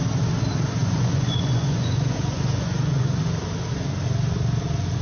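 Steady outdoor background noise: an even low rumble with hiss underneath, and a few faint short high chirps.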